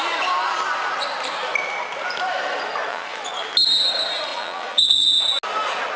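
Echoing sports-hall sound of a youth futsal game: players' voices and shouts, and the ball bouncing and being kicked on the hard court. A referee's whistle sounds twice, a short blast nearly four seconds in and a longer half-second blast about a second later, which cuts off abruptly.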